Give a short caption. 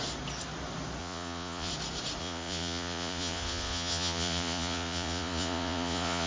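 Hand scrubbing on the top of a car battery.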